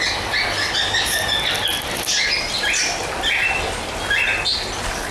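Small birds chirping in short, bright notes repeated several times a second, over a steady low hum.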